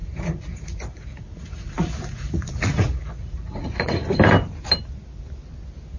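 Soft scuffs and small clicks of someone moving about on a debris-strewn floor, with one louder knock just before four and a half seconds in.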